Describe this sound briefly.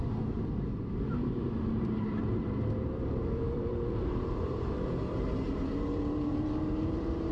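BMW E46 M3's straight-six engine, heard from inside the cabin, pulling hard through the gears on track: its pitch climbs toward about 7,000 rpm and drops sharply at each upshift.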